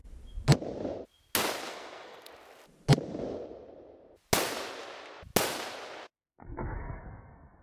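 About six rifle shots from a Howa 1500 bolt-action in .243 Winchester, cut together one after another. Each is a sharp crack followed by a fading echo, some tails cut off short, and the last shot is duller.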